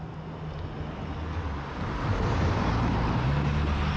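A motor scooter passing close by on the road, its engine hum and tyre noise growing louder over the last couple of seconds as it comes alongside.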